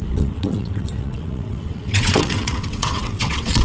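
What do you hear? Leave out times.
Cleaned baby squid being tipped into a ceramic bowl: a few bursts of wet sliding and light knocking against the bowl.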